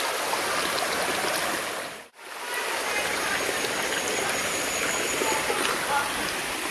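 Shallow stream running over rocks, a steady rush of water that cuts out for a moment about two seconds in.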